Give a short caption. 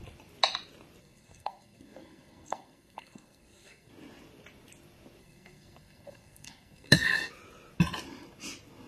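Close-up eating sounds: wet mouth smacks and chewing of rice and fish, with a metal spoon clinking and scraping on a ceramic plate, coming as scattered sharp clicks in short clusters.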